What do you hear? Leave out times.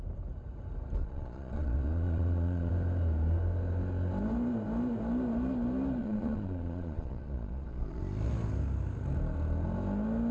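Off-road vehicle engine running under throttle, its pitch rising and falling several times as it is revved and eased off, over a steady low rumble.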